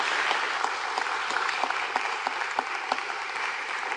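Congregation clapping steadily, a dense patter of many hands.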